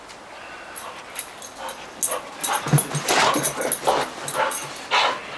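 Border collie snuffling with its nose in the snow: a run of short, quick puffs of breath that come faster and louder from about halfway through.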